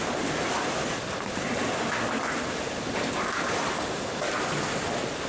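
Footsteps scuffing and crunching on a concrete floor strewn with grit and rubble, faint and uneven, roughly one step a second.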